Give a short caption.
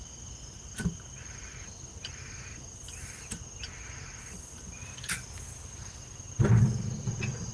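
Steady high-pitched chirring of evening insects, over which a tobacco pipe is relit: a few sharp lighter clicks.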